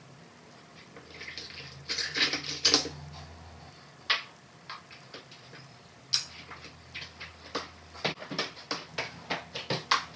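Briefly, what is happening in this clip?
Ceramic tiles being handled and set.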